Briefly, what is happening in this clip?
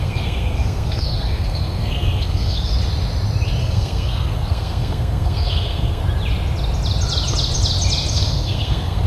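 Woodland songbirds chirping throughout.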